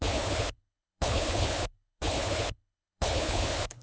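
Pink noise played back as a looped kick-and-snare pattern: each burst is pink noise recorded at the level of the kick or snare stem. The bursts are even hiss about half a second long, starting about once a second, each stopping abruptly with silence in between.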